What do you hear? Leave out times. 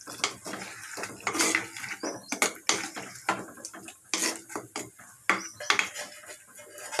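A spoon clinking and scraping against a clay cooking pot as the salted mango mixture is stirred.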